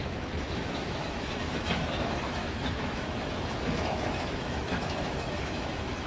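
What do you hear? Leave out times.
Freight train of boxcars rolling slowly past, the wheels clacking over the rail joints.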